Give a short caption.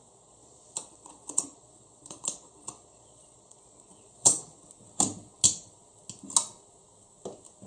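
Irregular light clicks, clinks and knocks of hands working the steel lid and clamp latches of a clay pressure cooker.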